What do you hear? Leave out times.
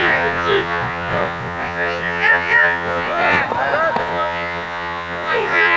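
Indistinct voices of players and spectators around a soccer field.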